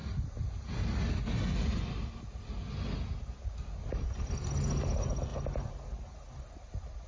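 Uneven low rumble of wind and handling noise on a phone microphone outdoors, with a few soft clicks about halfway through.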